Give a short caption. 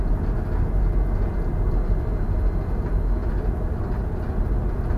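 Steady low rumble and rush aboard a bulk carrier under way: the ship's engine drone mixed with wind on the microphone, unchanging throughout.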